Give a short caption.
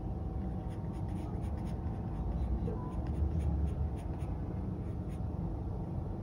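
Graphite pencil (Pitt Graphite Matt) scratching on drawing paper in runs of many quick, short strokes, with short pauses between runs, over a steady low hum.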